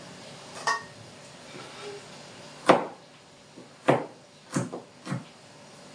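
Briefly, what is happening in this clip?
Kitchen knife chopping garlic cloves on a cutting board.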